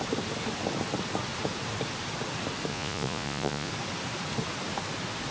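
Steady rushing outdoor noise with faint, scattered small crackles throughout.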